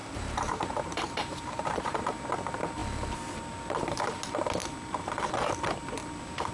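Irregular light clicks and taps of hard plastic being handled, in quick scattered clusters: a plastic action figure and its parts being moved about and set down.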